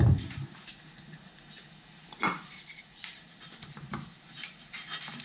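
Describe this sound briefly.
Plastic taillight and turn-signal parts and hand tools handled on a wooden workbench: scattered clicks, taps and knocks.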